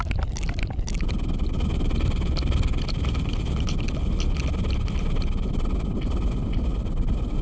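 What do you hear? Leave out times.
ASMR 'helicopter' trigger: a loud, fast, steady rumbling flutter worked right on the microphone, imitating a helicopter's rotor.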